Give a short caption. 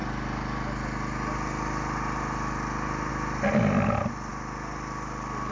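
A small engine runs steadily throughout as a constant low drone.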